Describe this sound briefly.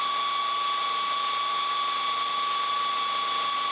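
Manual benchtop milling machine running an end mill through a steel block clamped in the vise, a loud, steady, high-pitched machining whine.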